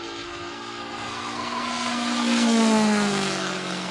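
Propeller-driven model plane's engine flying past. The note grows louder to a peak about two and a half seconds in, then drops in pitch as it passes and recedes.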